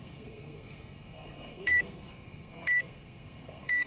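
Workout interval timer giving three short high countdown beeps, one a second, counting down to the start of a timed workout.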